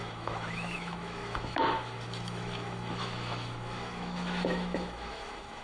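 Squeegee stroke through ink on a screen-print screen, then a sharp knock about one and a half seconds in and two lighter clicks near the end as the hinged screen on the hand press is lifted off the printed shirt, over a steady low hum.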